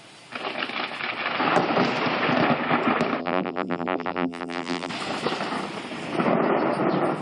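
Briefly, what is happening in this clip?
Thunder.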